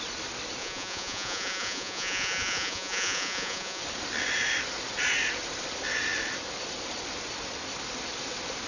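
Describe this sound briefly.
Crows cawing repeatedly in short calls over a steady rushing background noise.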